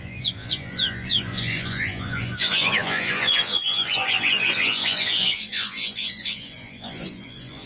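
Caged songbirds singing: a quick series of high whistles sliding downward in the first second, then rapid chirps and warbling that change abruptly a couple of times as one bird gives way to another.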